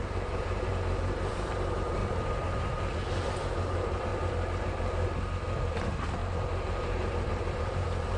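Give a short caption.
Kawasaki sports motorcycle's engine running as the bike rides off at low speed.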